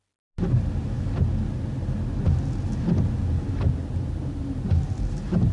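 Inside a car waiting in the rain: a steady low rumble with several irregular soft knocks. A steadier hiss comes in near the end as the windscreen wiper sweeps.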